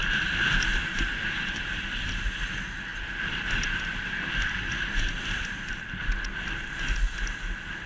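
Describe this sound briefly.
Skis scraping and hissing over packed, rutted snow on a downhill run.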